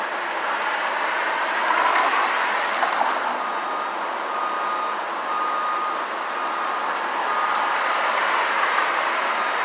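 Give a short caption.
Steady city street traffic noise.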